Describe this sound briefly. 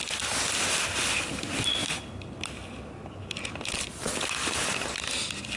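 Handling noise from a camera being wedged against a leather couch cushion: scattered clicks and taps with rustling, rubbing scrapes.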